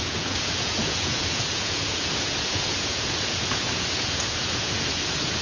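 Steady rain falling, an even hiss with a few faint ticks of single drops.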